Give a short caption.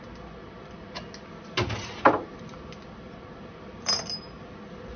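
Steel pressing tools clanking against the spindle and press as they are lifted off the freshly pressed-in mill spindle.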